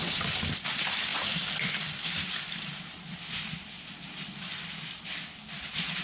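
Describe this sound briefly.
Footsteps crunching and rustling through dry pine needles and fallen leaves on a forest floor, an irregular crackle that swells and fades.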